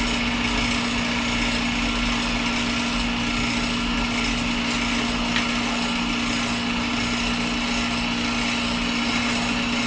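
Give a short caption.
Steady hum of a running shop motor, with a few short metallic knocks from a foot-operated brake-rivet machine setting rivets through a clutch lining into its steel plate.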